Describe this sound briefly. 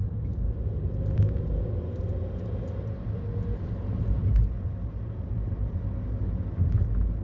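A car driving, heard from inside the cabin: a steady low rumble of engine and tyre noise, with a few brief knocks.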